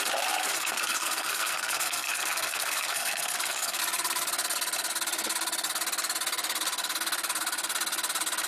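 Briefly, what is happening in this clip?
Steam-powered grain mill running: the small steam engine drives the mill by a belt, a steady mechanical running and knocking of the grinding machinery.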